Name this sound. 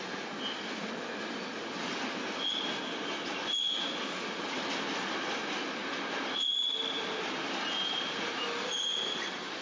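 freight train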